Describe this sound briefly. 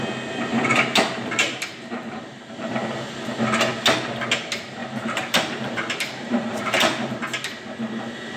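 Mechanical power press running with a steady hum from its flywheel drive.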